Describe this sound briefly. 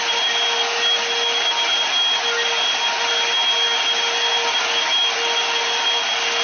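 Revlon One-Step hot air brush (hair dryer and volumizer) running steadily, a rush of air with a steady hum and a thin high whine from its motor.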